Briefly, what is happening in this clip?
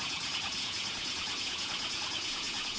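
Breakdown in an industrial techno DJ mix: the kick and bass drop out, leaving a steady, grainy, engine-like noise drone strongest in the upper mids.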